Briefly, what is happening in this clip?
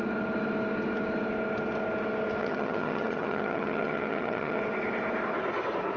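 Bachmann BNSF G-scale diesel locomotive running on its track, heard up close: a steady whine of several tones with rumble from the wheels.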